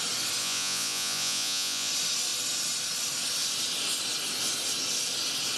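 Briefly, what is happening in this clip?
Gas brazing torch burning with a steady hiss as its flame heats a copper model-locomotive boiler to silver-soldering temperature.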